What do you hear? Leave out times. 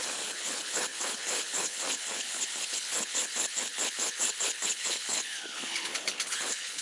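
Angle grinder grinding the edge of a strip of car spring steel, its rough grinding noise pulsing rapidly as the disc is worked along the metal.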